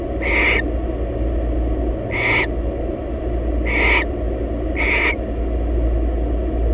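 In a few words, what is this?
owl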